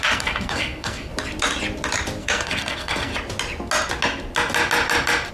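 Metal spoon stirring a thick mayonnaise-based dip in a small glass bowl, with many quick clinks and scrapes against the glass.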